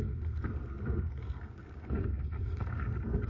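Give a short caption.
Wind buffeting the microphone and water rushing along a rowing boat's hull.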